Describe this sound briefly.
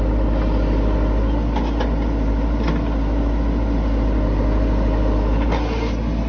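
JCB 3DX backhoe loader's diesel engine running steadily under load as the backhoe digs and swings, with a few sharp knocks from the bucket and soil.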